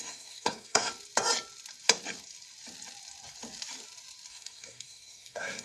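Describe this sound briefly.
Chopped garlic sautéing in cooking oil in a pan, frying toward golden brown: a steady sizzle with a metal spatula scraping and clinking against the pan as it is stirred.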